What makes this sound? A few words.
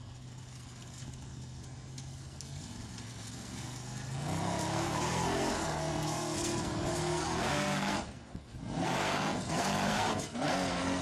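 car engine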